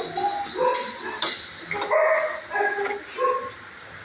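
A dog yipping and barking in a string of about six short pitched calls, the loudest a little past two seconds in.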